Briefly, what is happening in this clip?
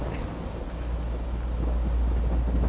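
Hands handling folded fabric and a pair of scissors on a tabletop.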